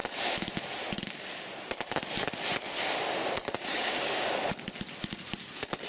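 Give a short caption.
World Class Fireworks "True Art" 500 gram cake firing: a rapid, irregular run of sharp bangs from shots breaking overhead, over a continuous crackling hiss.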